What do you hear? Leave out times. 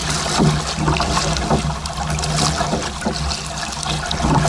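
Kayak paddling on choppy water: paddle-blade splashes and sharp knocks of water and paddle against the plastic hull.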